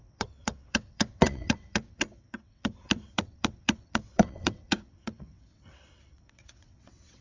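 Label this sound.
hammer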